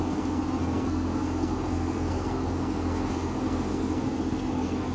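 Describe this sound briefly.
Belt-driven wheat thresher running steadily while wheat is fed through it: an even, unbroken mechanical drone.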